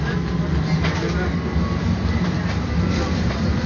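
Tram running, heard from inside a crowded passenger car: a steady low rumble of the car on the rails.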